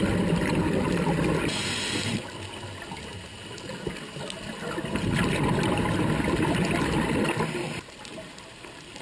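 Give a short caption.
Scuba diver's breathing heard underwater.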